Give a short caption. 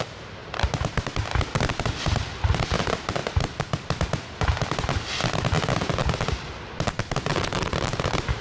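Professional aerial fireworks display.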